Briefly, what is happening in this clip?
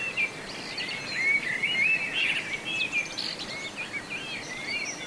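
Small songbirds chirping and twittering without a break, many short quick chirps overlapping.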